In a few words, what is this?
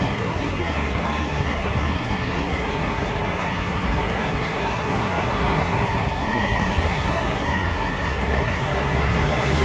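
fire engine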